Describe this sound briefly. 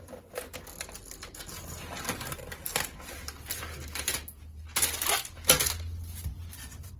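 Plastic protective coating being peeled off the back of a cut glass mirror tile: irregular crackling and ticking, with a few louder snaps along the way.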